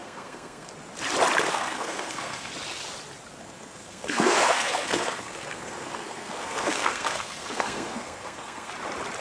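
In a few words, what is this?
waves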